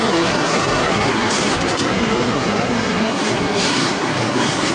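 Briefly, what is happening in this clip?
Steady road traffic noise from passing vehicles.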